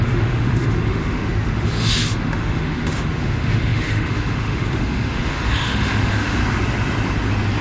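Steady low drone of an idling diesel locomotive engine, with short hisses about two, three and four seconds in and again near the end.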